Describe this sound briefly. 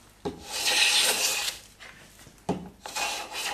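Hand plane taking long strokes along a wooden board on a workbench.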